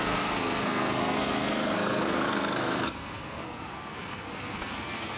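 Car engine running, with tyre and road hiss on a flooded street. About three seconds in it cuts off abruptly to a quieter, steady outdoor rushing noise.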